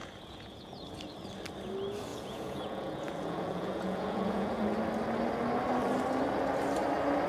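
Senada Roamer electric bike's 1000 W motor whining under full throttle as the bike accelerates uphill, its pitch rising steadily, with a growing rush of wind and road noise as the speed builds.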